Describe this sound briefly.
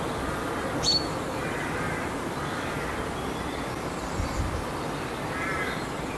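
A pigeon cooing in the background.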